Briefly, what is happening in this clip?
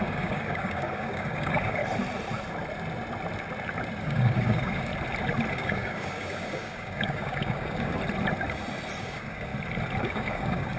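Muffled underwater sound from a camera held by a scuba diver.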